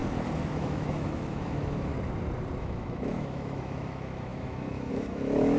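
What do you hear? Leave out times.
Husqvarna 701's single-cylinder engine running under way, its revs rising and falling with the throttle.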